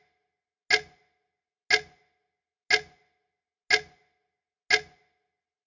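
Clock ticking: six sharp ticks, one a second, each dying away quickly.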